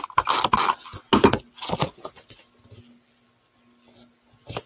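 Paper and card being handled: several crisp rustles and crinkles in the first two seconds as a photo is worked onto a scrapbook page, then quiet, then a couple of soft taps near the end.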